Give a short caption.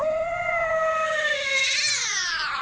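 A long, drawn-out cat-like yowl.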